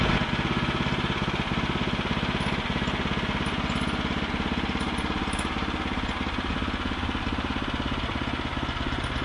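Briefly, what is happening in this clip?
Gasoline engine of a Woodland Mills HM122 portable bandsaw mill running steadily, driving the blade.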